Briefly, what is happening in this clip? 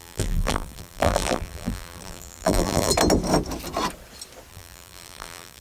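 A hooked perch splashing at the water's surface as it is reeled in and lifted out, in three bursts of splashing and rustling, the last two the loudest.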